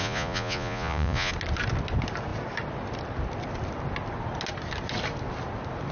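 Thin plastic nursery pots crackling and clicking as flower seedlings are handled and worked out of them, in short irregular bursts, with a low wind rumble on the microphone.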